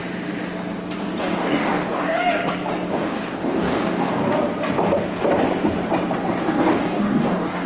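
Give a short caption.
Live ice hockey rink sound: sharp knocks of sticks, puck and bodies against the boards, mixed with shouts from players and spectators over a steady background hum.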